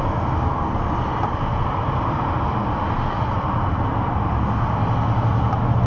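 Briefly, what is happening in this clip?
Steady rumble of road traffic heard through an open car window.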